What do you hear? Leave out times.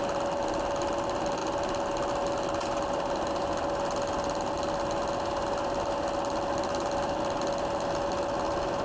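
16mm film projector running: a steady mechanical clatter from its motor and film-advance mechanism over a constant hum.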